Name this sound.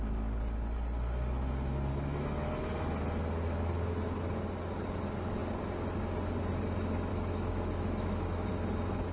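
aircraft engine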